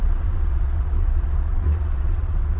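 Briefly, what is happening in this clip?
Steady, loud low rumble of a motorboat running under way across choppy water.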